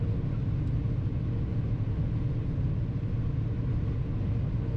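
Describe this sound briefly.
Farm harvest machinery running steadily under load: a constant low engine rumble with a steady hum.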